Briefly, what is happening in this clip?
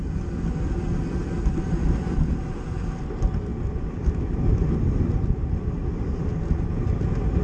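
Wind rushing over the microphone with road rumble from a bicycle ridden at race speed in a criterium bunch.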